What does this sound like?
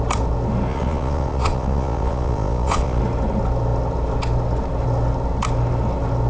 Sound effects > Objects / House appliances
A Kodak M4 Instamatic movie camera locking and unlocking.